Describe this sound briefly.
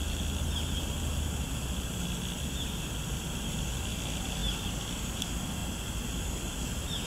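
Steady outdoor ambience.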